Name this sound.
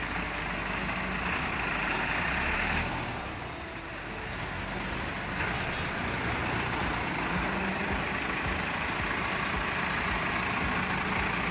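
tractor engine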